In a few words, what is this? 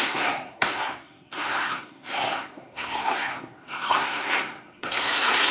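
spoon stirring pot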